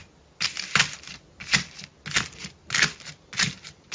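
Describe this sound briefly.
Hands pressing and kneading slime packed with foam beads, giving crisp crackling pops in quick succession.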